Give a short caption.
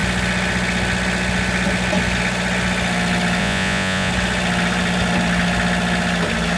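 Kubota KX101 mini excavator's diesel engine running steadily near idle.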